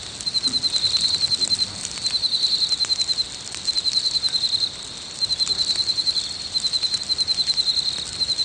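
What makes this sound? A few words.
campfire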